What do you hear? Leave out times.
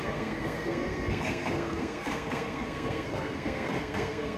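LNER Hitachi Azuma train passing along the platform road, its wheels clicking over rail joints, mostly in quick pairs, over a continuous rumble from the running gear and a faint steady high tone.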